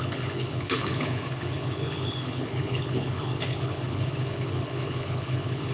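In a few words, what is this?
deep frying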